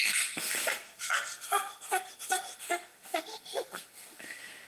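Baby laughing in a string of short, high-pitched bursts, about seven of them at two to three a second, after a louder burst at the start.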